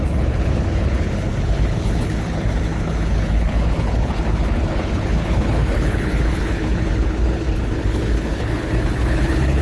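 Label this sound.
road traffic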